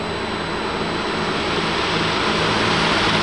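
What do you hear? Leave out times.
Vintage diesel railcar passing close, its engine and running gear growing steadily louder.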